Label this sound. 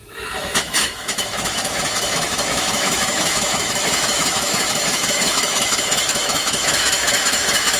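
steam engine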